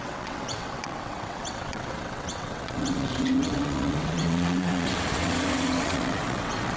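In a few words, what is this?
road traffic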